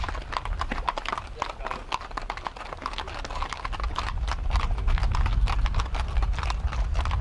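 Hooves of several horses clip-clopping at a walk on an asphalt road, an irregular, overlapping run of clacks as the riders pass close by.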